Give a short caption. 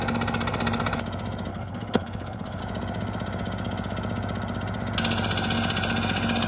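Single-cylinder diesel engine of a two-wheel tractor running steadily under load while working a flooded rice paddy, with a knocking diesel clatter.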